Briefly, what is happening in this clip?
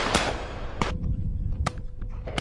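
Shotgun shots at pheasants: about six sharp reports.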